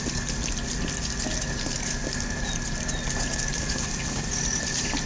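German Shorthaired Pointer puppies scrabbling about in a wire pen: a steady run of small, irregular clicks and patter from their claws on the floor and wire.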